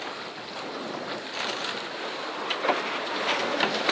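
Wind buffeting the microphone and water rushing along the hull of a Catalina 387 sailboat under sail as it tacks, with a few scattered clicks and knocks.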